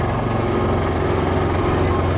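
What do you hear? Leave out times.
Engine of a small utility vehicle running steadily as it drives along, a low, even hum.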